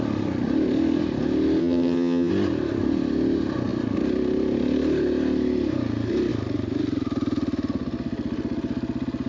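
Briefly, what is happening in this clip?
KTM 500 XCF-W's single-cylinder four-stroke engine running at low trail speed, the throttle opening and closing as the bike picks its way along, with a few sharp knocks.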